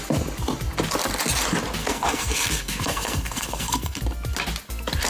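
Irregular clicks, taps and light rustling of hands handling a white plastic headset and its cardboard box packaging.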